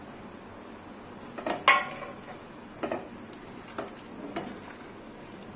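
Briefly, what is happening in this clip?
Fried okra stirred into a simmering gravy in a non-stick kadai with a flat spatula: a steady low sizzle under scrapes and knocks of the spatula against the pan.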